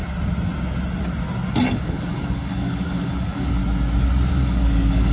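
Heavy diesel machinery, an excavator and dump trucks, running steadily with a low drone. A single sharp knock about one and a half seconds in, and from about halfway the low rumble grows louder.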